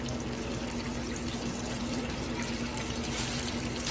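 Catfish pieces sizzling steadily in a deep fryer of hot oil, over a steady low hum, with a brief rustle of the plastic-lined bowl of cornmeal near the end.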